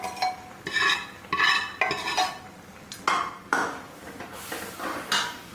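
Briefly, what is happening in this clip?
A steel ladle stirring dal in a metal kadhai, clinking and scraping against the pan in several short runs with a brief metallic ring, with pauses between them.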